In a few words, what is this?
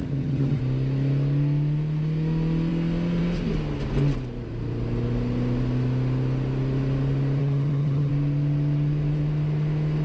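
pickup truck engine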